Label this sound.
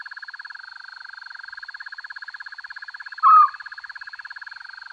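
animal chorus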